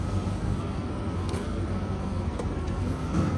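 A steady low hum with a faint, steady high-pitched tone over it, and two faint clicks in the second half.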